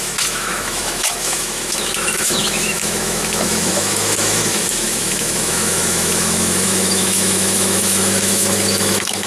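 Vehicle engine running while driving slowly, heard from inside the cab: a steady hum that swells a little through the middle. Scattered sharp clicks and knocks sound over it, most near the start and near the end.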